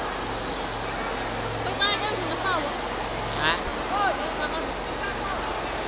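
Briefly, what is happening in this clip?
Crowd chatter in a large hall: many voices talking at once, none standing out, with a low hum that comes and goes underneath.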